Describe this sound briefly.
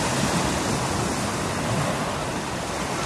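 Ocean surf washing in, swelling and easing.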